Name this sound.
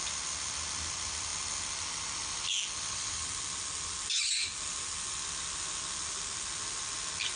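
parrot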